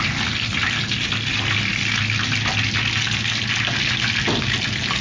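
Battered shrimp fritters frying in a wok of hot oil: a steady sizzle with fine crackling.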